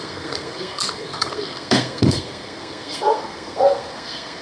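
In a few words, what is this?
ratchet wrench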